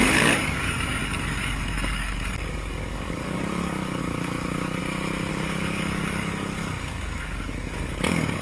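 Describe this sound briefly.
Motorcycle engine heard from the bike, with wind on the microphone.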